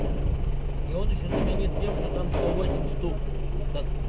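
A vehicle's engine idling steadily while stationary, heard from inside the cabin, with low voices in the background.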